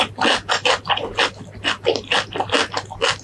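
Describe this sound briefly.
Close-miked mouth sounds of eating.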